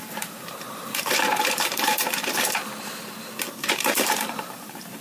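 Plastic Zelf Toadstool Twirl and Swing playset rattling and clicking as its top is twirled by hand and the swing whirls around the stem: a run of light, irregular clicks that comes in two clusters.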